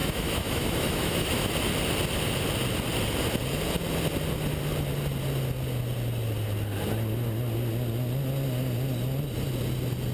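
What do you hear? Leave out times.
A car engine working through an autocross course.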